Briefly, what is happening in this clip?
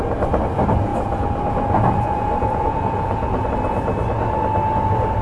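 Interior running sound of a Hankyu 1000 series train driven by permanent-magnet synchronous motors.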